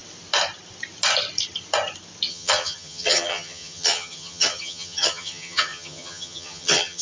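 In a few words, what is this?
spoon stirring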